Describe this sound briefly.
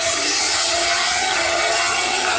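MotoGP racing motorcycle engine accelerating.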